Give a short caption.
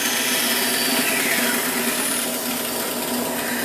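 Bandsaw running steadily and cutting wood: a constant motor hum under the blade's rasping noise.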